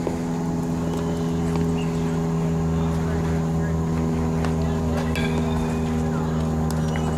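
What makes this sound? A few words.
voices and motor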